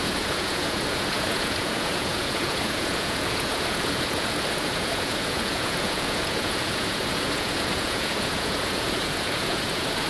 種瓜坑溪, 成功里, Puli Township - Stream sound
Stream sound
Binaural recordings
Sony PCM D100+ Soundman OKM II